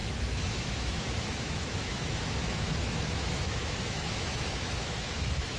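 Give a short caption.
Heavy rain pouring steadily onto pavement and parked cars, a dense even hiss.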